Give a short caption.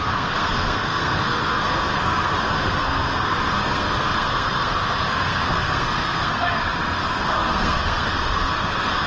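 Steady loud rush of a mountain canyon stream pouring down a rock chute into a pool, swollen to a high, fast flow by the previous day's rain.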